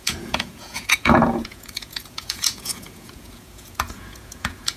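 Small metal clicks and taps of a flat-blade screwdriver working a Cold Steel Recon 1 folding knife's handle apart, with one louder, longer scrape a little over a second in.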